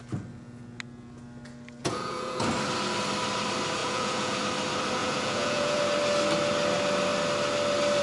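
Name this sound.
bandsaw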